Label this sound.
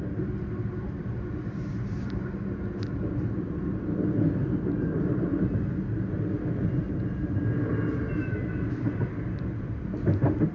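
train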